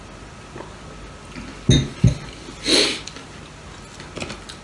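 Heavy glass beer mug set down on the table: two sharp knocks about half a second apart, about two seconds in. A short, loud breath through the nose follows a moment later, just after drinking.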